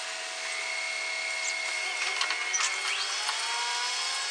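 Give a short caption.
Steady mechanical whine of heavy construction machinery, with scattered clicks and knocks.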